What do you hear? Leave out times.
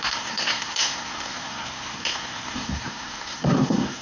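Onions frying in oil in a nonstick pan, a steady sizzle, as chopped tomato is spooned in from a bowl.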